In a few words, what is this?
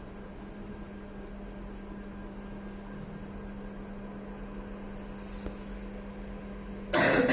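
cough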